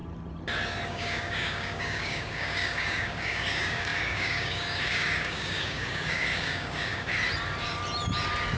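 Birds calling, a busy chorus that goes on throughout, with a few low thumps near the end.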